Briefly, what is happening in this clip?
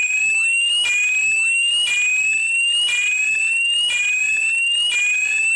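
Fire alarm sounder going off.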